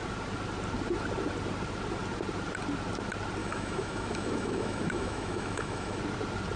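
Underwater ambience: faint sharp clicks and crackles at irregular intervals over a low steady hiss and a faint steady whine.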